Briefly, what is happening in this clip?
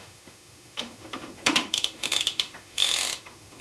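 Irregular metal clicks, taps and scrapes of hand work on a riding mower's engine around its choke control, some in quick clusters.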